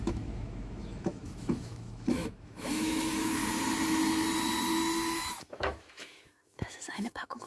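Cordless screwdriver motor running in one steady whine for about two and a half seconds, after a stretch of handling knocks and clicks, as it backs out the screws holding a mouldy wall panel in place.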